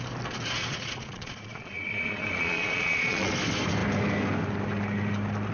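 Rally cars' engines running hard as they speed along a loose dirt road. A thin high whine sounds between about one and a half and three and a half seconds in.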